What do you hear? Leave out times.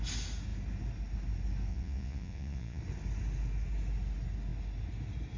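Freight cars of a slow CN train rolling past: a steady low rumble of steel wheels on rail.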